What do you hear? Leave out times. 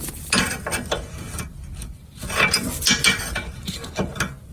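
Ratcheting wrench clicking as it backs the 16 mm nut off a sway bar end link stud, with metal tool clinks.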